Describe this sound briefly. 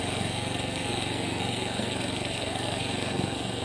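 Small gasoline engine of a homemade hydraulic log splitter running steadily while logs are split.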